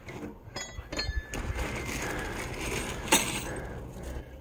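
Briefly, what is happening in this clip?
Small metal parts of a satellite dish mount, screws and bolts, clinking as they are handled.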